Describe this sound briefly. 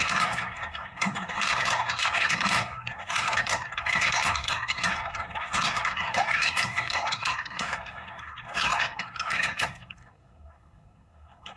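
Small plastic marbles rolling and rattling through the plastic tubes and funnels of a marble run, clicking against one another as they collect in the bottom channel.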